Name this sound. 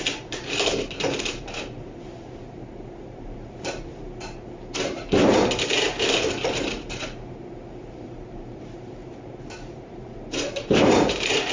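steam press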